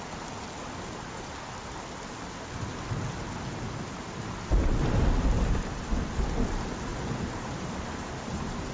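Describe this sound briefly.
Steady rain falling through a thunderstorm.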